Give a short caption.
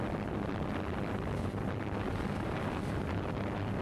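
DJI quadcopter drone's propellers buzzing steadily with a low hum, heard through the drone's own camera microphone, with wind buffeting the microphone.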